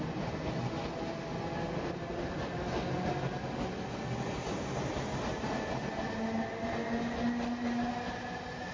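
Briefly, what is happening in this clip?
Tobu Noda Line electric train pulling away, its traction motors whining upward in pitch as it gathers speed, with wheels clattering over the rail joints.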